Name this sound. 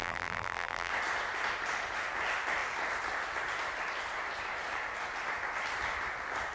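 applause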